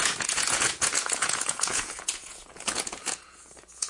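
Plastic soft-bait package crinkling as it is pulled open and handled: a loud, dense crackle for about three seconds, then quieter scattered crinkles.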